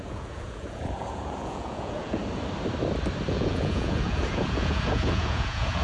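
Boeing 787-9 airliner's jet engines at takeoff thrust during the takeoff roll: a steady rushing noise with a deep rumble that grows louder from about a second in. Wind buffets the microphone.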